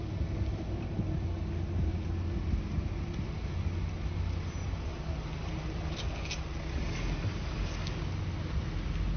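Wind buffeting the microphone outdoors as a steady low rumble, with a few faint light clicks about six and a half seconds in.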